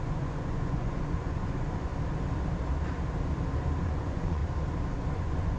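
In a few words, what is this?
tram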